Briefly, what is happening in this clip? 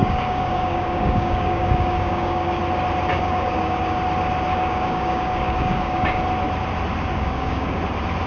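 Caterpillar diesel of a Ford L8000 derrick digger running steadily, powering the hydraulic boom and auger, with a steady whine over the engine's low rumble.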